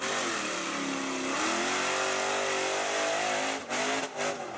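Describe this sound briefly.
Lifted Chevy Silverado mud truck's engine revving hard as it churns through a mud pit on big tractor-tread tires, its pitch repeatedly dropping and climbing again as the throttle is lifted and reapplied. Frequent short, sharp cracks run through it.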